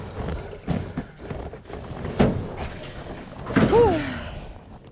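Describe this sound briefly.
Aluminum canoe carried overhead on a portage: the hull knocks and clunks irregularly as it is carried, with a ringing, metallic quality.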